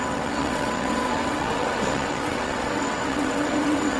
Madeley, Telford and Wrekin, UK - Central ambience near build area
Harmonically beautiful and complex factory ambience. Recorded with Roland R-26 using two of the built in microphones in XY configuration. Industrial sized 3D printers work night and day producing ever-changing products in a vast hangar style space.
21 May 2012